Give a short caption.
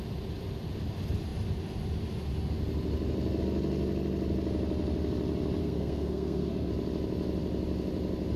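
Diesel engine and road noise of a 2011 Peterbilt semi truck pulling a loaded grain trailer, heard inside the cab.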